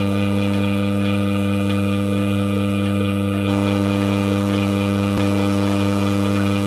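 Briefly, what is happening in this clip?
Small lathe's electric motor running with a steady hum while a wooden handle spins in its chuck and is rubbed with an oiled paper towel.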